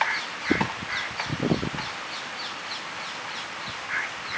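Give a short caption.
Small birds chirping repeatedly in short runs of high notes, with occasional soft, wet squelches of hands rubbing masala paste into a whole plucked duck.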